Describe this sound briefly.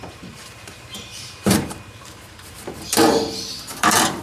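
The top panel of an LG top-loading washing machine being slid off and lifted from the cabinet: several sudden scraping clunks.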